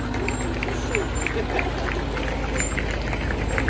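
Fire engine's diesel engine running low as the pumper rolls slowly past, under a steady outdoor crowd background with scattered light ticking sounds.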